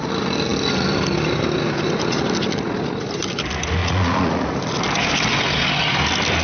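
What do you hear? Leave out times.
A vehicle engine running steadily in the background, with scraping and sloshing as a tapered roller bearing is scrubbed by hand in a metal basin of liquid.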